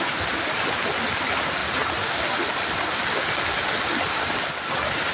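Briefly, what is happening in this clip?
Heavy rain falling, a steady even hiss of water.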